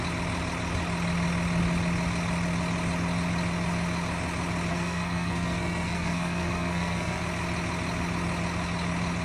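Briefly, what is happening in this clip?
Volvo FMX concrete mixer truck's diesel engine running steadily with the mixer drum turning, a constant low hum that does not change in speed.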